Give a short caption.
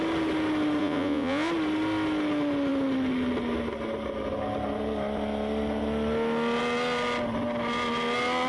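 Honda CBX 1050 air-cooled inline-six engine heard from on board while being ridden hard on a track. The engine note falls and rises smoothly as the throttle is closed and opened, with quick blips of revs a few times during gear changes.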